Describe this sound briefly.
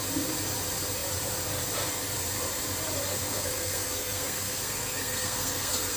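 Water poured from a glass onto a stainless-steel plate, a steady splashing pour that runs on.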